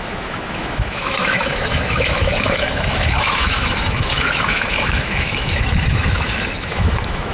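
Water poured from a bucket into the open priming port of an electric surface centrifugal pump, splashing and trickling as it fills the pump casing to prime it. The pouring starts about a second in and stops about a second and a half before the end, over a low rumble of wind on the microphone.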